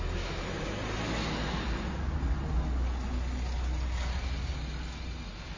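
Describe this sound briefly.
A motor vehicle passing on the street.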